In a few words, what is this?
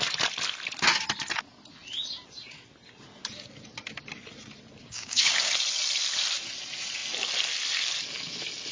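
sizzling oil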